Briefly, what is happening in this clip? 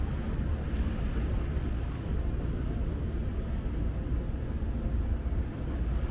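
Steady roar of the Rhine Falls and churning whitewater close to the base of the falls, heard from a small open boat, with heavy wind buffeting the microphone.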